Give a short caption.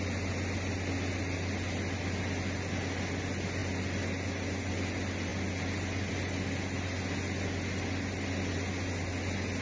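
Truck-mounted water-well drilling rig running steadily: an even engine drone with a low hum and a hiss, as water is circulated down the drill pipe to flush dirt from the bottom of the hole.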